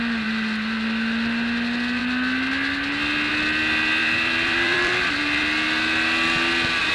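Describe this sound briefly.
BMW K1200S inline-four engine heard from an onboard camera at track speed, its pitch rising and falling through corners.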